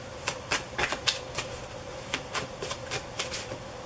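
A deck of tarot cards being shuffled between the hands: a string of irregular light card flicks and slaps, about a dozen in four seconds.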